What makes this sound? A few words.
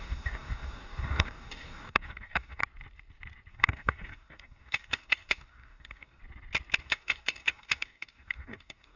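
paintball marker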